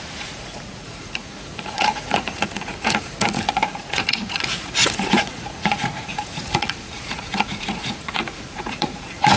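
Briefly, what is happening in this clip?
Plastic soft-drink bottle crinkling and clicking as it is handled and fitted onto a bamboo stick frame.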